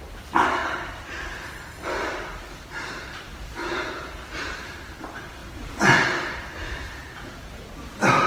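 A man breathing out hard in short, sharp breaths while doing crunches, roughly one breath a second at first, then further apart, with the loudest two past the middle.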